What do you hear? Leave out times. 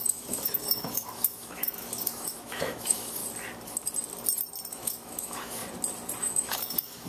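A boxer puppy and an adult boxer play-fighting: whining and growling dog noises mixed with many short scuffling sounds of bodies and paws tussling.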